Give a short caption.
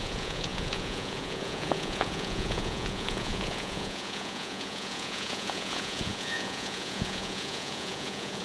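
Precipitation falling steadily on a sailboat's deck and canvas cover: an even hiss with scattered sharp ticks as it strikes.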